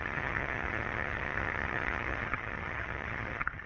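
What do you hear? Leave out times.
Water sloshing and lapping against a GoPro held at the water surface while wading, with small gurgles and drip-like ticks.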